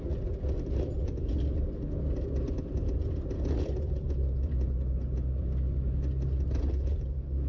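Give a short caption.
Off-road 4x4 driving a rough dirt trail, heard from inside the cabin.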